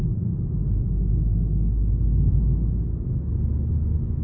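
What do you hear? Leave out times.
Inside the cabin of a 2018 BMW 218i Active Tourer cruising on the road: its 1.5-litre three-cylinder turbo petrol engine and tyre noise make a steady low drone.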